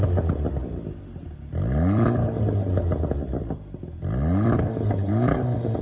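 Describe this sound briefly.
Audi TT Mk3 engine revved through a T1 valved cat-back exhaust with the valves open.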